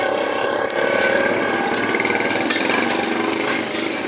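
A vehicle engine running close by with a fast, even rattle.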